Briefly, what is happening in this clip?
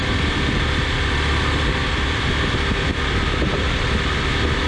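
A vehicle engine runs steadily with a constant low hum and road noise as it drives along.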